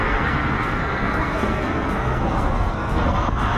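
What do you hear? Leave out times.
Wind rushing over the helmet microphone and road noise while riding a Talaria Sting R electric dirt bike in traffic.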